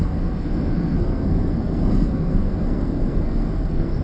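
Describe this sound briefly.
Steady low rumble of a car driving on the road.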